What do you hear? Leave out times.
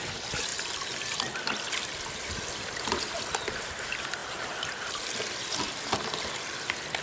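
Handheld shower head spraying water over plastic vacuum-cleaner parts into a plastic bucket: a steady hiss and splash, with small knocks now and then as the parts are handled.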